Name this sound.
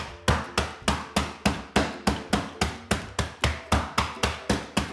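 rolling pin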